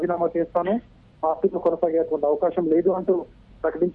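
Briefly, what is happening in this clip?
Speech only: a Telugu news voice-over talking steadily, with two short pauses.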